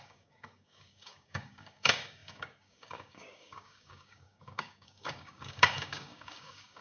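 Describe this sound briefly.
Irregular plastic clicks, knocks and light rattling as a steam iron's plastic handle housing and its spray and steam pump buttons are handled and fitted back into place.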